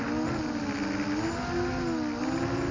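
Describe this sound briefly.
ZMR-250 FPV quadcopter's brushless motors and propellers whining, heard from on board. The pitch keeps rising and falling as the throttle changes.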